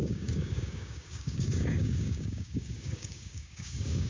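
Low, uneven rumbling and scuffing of close handling noise, with a few faint soft taps, as a coin is turned and rubbed in the hand.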